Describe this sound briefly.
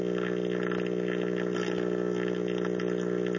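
General Electric tube radio's speaker putting out a loud, steady mains hum, with faint broadcast sound shifting underneath it. The hum is the sign of a bad filter capacitor, which drowns out the station.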